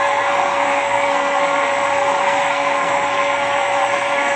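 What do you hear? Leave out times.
1500 W electric heat gun running steadily: a fan whine over rushing air.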